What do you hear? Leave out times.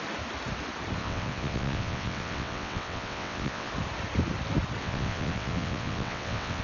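Fast mountain river rushing over rocks: a steady hiss of flowing water.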